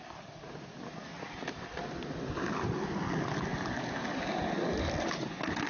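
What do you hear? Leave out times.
Skateboard wheels rolling over rough concrete, rising and falling as the rider pushes. Several sharp clacks of the board popping and landing break in.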